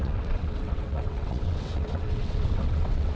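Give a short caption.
Car driving on an unpaved gravel forest road, heard from inside the cabin: a steady low rumble of tyres and engine.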